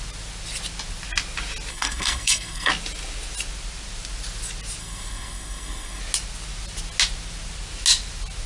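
Sharp plastic clicks and taps as DDR4 memory modules and their clear plastic clamshell tray are handled, a handful in all, the loudest about two seconds in and again near the end, over a low steady hum.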